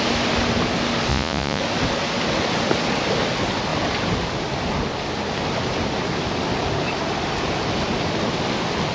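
Steady rushing outdoor noise, a wind-like or surf-like hiss with no distinct events; no clear cat sounds stand out.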